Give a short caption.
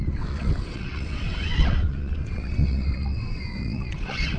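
Shimano Sahara spinning reel being cranked.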